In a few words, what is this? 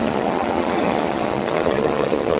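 traffic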